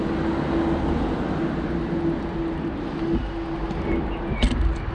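Bicycle rolling along a towpath: steady tyre and wind noise on the camera with a constant hum, and a few sharp clicks or rattles near the end.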